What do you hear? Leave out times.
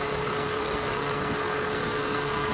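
Motorcycle engine running at steady cruising speed under a haze of wind and road noise.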